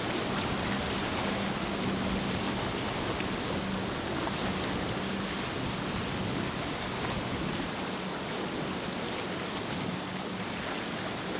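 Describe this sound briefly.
Steady wash of choppy open sea.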